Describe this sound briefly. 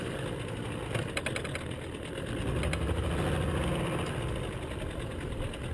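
Evinrude outboard motor running under way while towing a tube, with water noise around it; the engine note dips and comes back up a couple of times.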